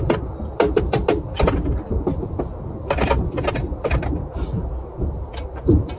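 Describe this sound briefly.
Runs of sharp clicks and knocks from hands and tools working on a Mercury outboard powerhead hung on an engine hoist.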